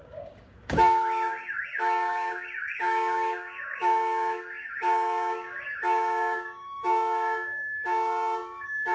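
Excalibur 1660 car alarm siren set off by a sharp knock on the car about half a second in. It plays a fast warbling wail over a pulsing tone that repeats about once a second, and switches to a stepped tone pattern about six seconds in.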